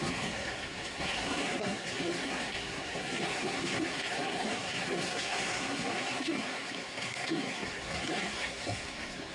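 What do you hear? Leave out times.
Water rushing and splashing without a break, with irregular louder splashes.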